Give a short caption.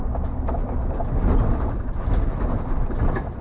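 City bus driving along a street, heard from the driver's cab: the steady low drone of the engine and road noise.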